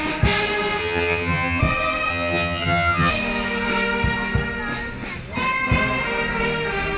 Heping Park, Shanghai - Saxophone performances
Saxophone performances, community groups, Binaural recording, Zoom H6+ Soundman OKM II